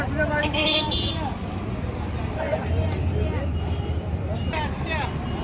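Talking voices over steady street traffic noise, with a low rumble that comes in about halfway through.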